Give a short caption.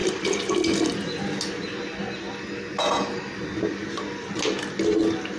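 Wooden spatula scraping and knocking against the inside of a clay pot while stirring thin, watery curry, with some sloshing. The knocks come irregularly.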